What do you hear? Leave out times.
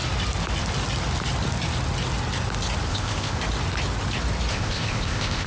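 Spray from a sprinkler falling on the leaves of a tree as a faint, steady patter, with scattered ticks of single drops.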